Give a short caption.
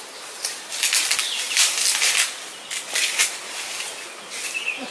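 Irregular crackling and rustling of footsteps through dry leaves, stalks and undergrowth.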